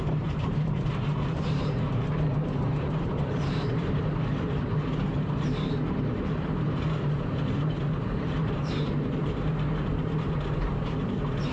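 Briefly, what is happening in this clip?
Lucie No. 8, an 1890 Cockerill steam tram locomotive, running along tram track, heard from its cab as a steady low rumble.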